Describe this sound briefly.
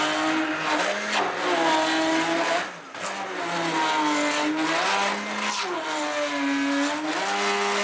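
Hand-held immersion blender beating cottage cheese with eggs and sugar in a plastic jug. After a few light knocks against the jug.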